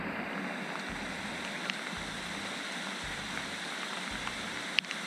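Heavy rain falling on the surface of a lake: a steady hiss of drops, with a few sharp ticks of single drops.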